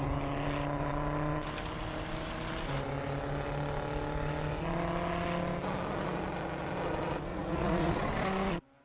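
Vintage racing car engine running hard at speed, its pitch stepping up and down several times, cutting off abruptly about eight and a half seconds in.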